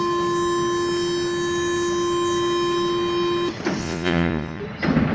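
Metro train's door-closing warning buzzer sounding one long, steady tone that cuts off suddenly about three and a half seconds in, followed by a couple of louder knocks and rattles.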